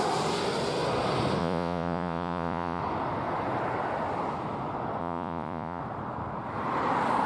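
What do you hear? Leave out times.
Jet airliners on final approach passing low overhead.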